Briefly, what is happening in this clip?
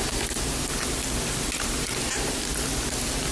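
A man chewing a crunchy strip of food close to the microphone: an unbroken run of small crisp crunches and clicks.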